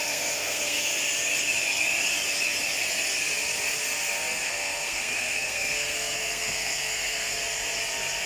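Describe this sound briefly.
Small electric pressure washer running steadily, its motor and pump humming under the hiss of the water jet sprayed onto the air conditioner's plastic panels and the wet concrete floor.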